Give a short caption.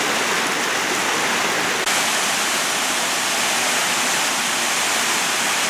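Small cascading waterfall, shallow water rushing and splashing over rock ledges into a pool: a steady, even rush whose tone shifts slightly a few times.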